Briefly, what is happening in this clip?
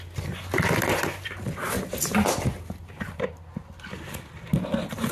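Scissors snipping and scraping at a white plastic tie through a slot in a cardboard box, with irregular clicks and rustles of the cardboard.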